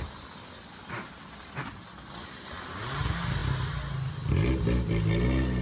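A few short knocks, then an engine that starts running about two and a half seconds in and revs up and down, getting louder about four seconds in.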